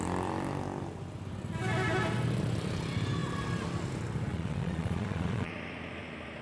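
Street traffic: motorcycle and bus engines running, with a vehicle horn sounding briefly about two seconds in. Near the end the sound drops suddenly to a quieter engine hum.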